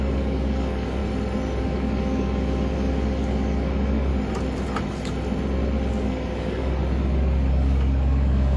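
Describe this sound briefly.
Bobcat 319 mini excavator's diesel engine running steadily, growing louder for stretches as the hydraulics swing and work the log grapple. A few short knocks sound as logs are handled.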